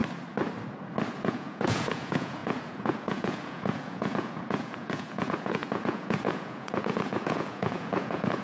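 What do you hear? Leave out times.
Aerial fireworks shells bursting in the sky.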